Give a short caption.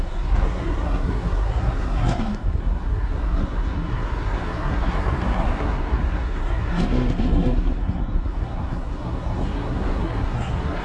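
Road traffic heard from a moving bicycle: passing cars and engines over steady wind rumble on the microphone.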